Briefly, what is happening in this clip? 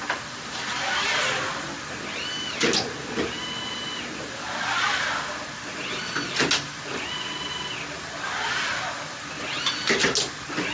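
Linear servo assembly station running through its cycle: repeated whirring sweeps as the servo axes move, a few short high motor whines that step up and back down, and sharp clicks and knocks of the grippers and fixtures.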